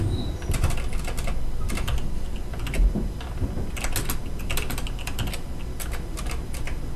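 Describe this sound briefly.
Typing on a computer keyboard in irregular bursts of key clicks, with short pauses between them.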